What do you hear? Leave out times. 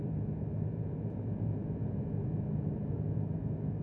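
Jet airliner cabin noise: the engines and rushing air make a steady, loud drone with a strong low hum.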